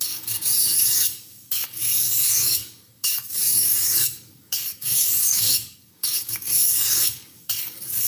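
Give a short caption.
Pocket-knife blade drawn over an oiled Norton India Fine aluminium-oxide stone in light finishing passes after the edge has been set.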